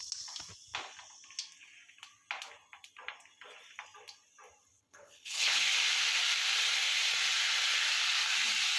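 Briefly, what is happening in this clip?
Panch phoron seeds crackling and popping in hot oil in a wok, with a thin hiss and scattered sharp pops.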